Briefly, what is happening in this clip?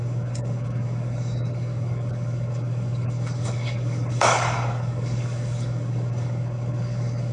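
Steady low hum of a small room.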